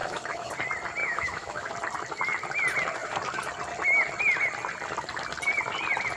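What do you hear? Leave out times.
Thin fish curry bubbling at the boil in the pan.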